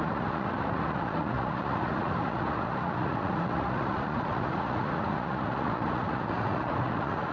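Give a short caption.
Car driving through a road tunnel, heard from inside the cabin: steady tyre and road noise with a low engine hum.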